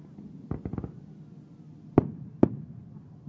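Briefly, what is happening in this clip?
Aerial fireworks shells exploding: a few faint crackles.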